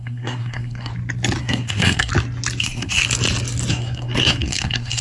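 Close-up chewing and crunching of crisp-skinned chicken feet: a run of irregular crisp crunches that grow louder about one and a half seconds in.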